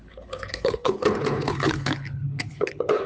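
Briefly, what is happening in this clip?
Slime squelching as it is pulled out of its plastic tub and squeezed in the hand, in a run of irregular wet squelches and pops.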